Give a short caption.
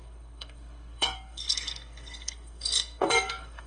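Raw almonds tipped from a glass jar clatter onto a plastic cutting board.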